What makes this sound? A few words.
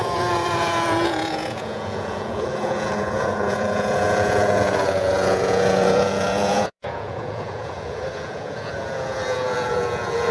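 motorcycle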